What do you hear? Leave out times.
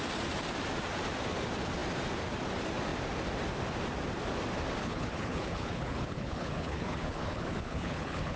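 Ocean surf washing steadily, with wind on the microphone.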